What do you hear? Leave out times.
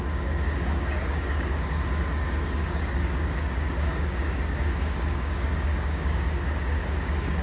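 Diesel-electric freight locomotives running as they move a cut of freight cars through the yard: a steady low engine rumble with a steady high whine over it.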